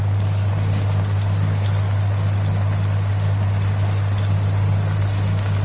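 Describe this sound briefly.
Lamb liver and diced onions sizzling in hot oil in a frying pan, a steady crackle of fine pops, over a steady low hum.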